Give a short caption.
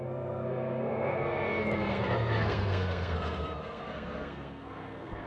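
An aircraft flying low past.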